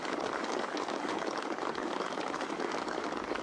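Golf gallery applauding, dying away near the end.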